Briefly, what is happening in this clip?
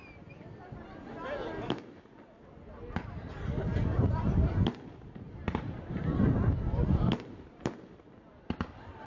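Fireworks display, heard from a distance.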